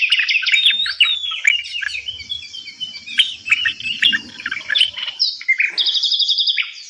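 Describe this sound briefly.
Several songbirds singing together: a dense, unbroken run of rapid trills, chirps and whistles.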